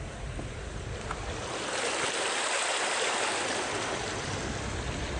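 Floodwater splashing and rushing against the side of a car as it drives through a flooded street, heard from inside the cabin. The rush swells to its loudest about halfway through and then eases, over the low rumble of the car.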